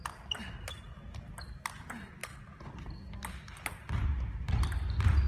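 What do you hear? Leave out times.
Table tennis rally: a celluloid-type ball clicking sharply off the bats and the table, many hits in irregular succession from more than one table, some with a short high ping.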